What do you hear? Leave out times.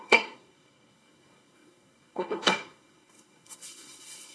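A utensil clattering against a Copper Chef square nonstick pan in two short bursts, the first the loudest.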